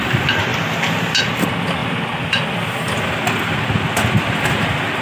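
A Labrador eating dry dog kibble from a steel bowl: irregular clicks and crunches as its teeth and the kibble knock against the metal, the loudest about a second in.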